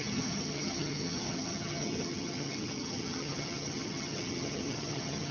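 Steady hum of running factory machinery and cabinet ventilation, an even noise with a few faint held tones underneath.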